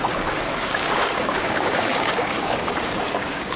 Soundscapes > Nature
Gentle lapping of water in rocky beach
Gentle lapping of water on a rocky beach in Ikaria, Greece, on a summer day.
shore, waves, beach, seaside, ocean, sea, rocky, water